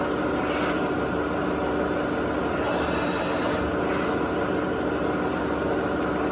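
Tree Journeyman 310 CNC vertical mill running, a steady machine hum made of several held tones. Short higher whirs come about half a second in and again from about two and a half to three and a half seconds in as the table traverses.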